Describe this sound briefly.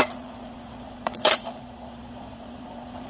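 Sharp clicks and snaps of a wire stripper and a crimping tool working on wire and spade terminals, coming irregularly in pairs and small clusters over a faint steady hum.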